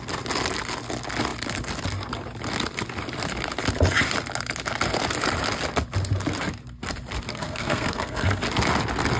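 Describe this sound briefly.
Clear plastic bag crinkling and rustling as hands pull it open and work a mesh-backed hat out of it.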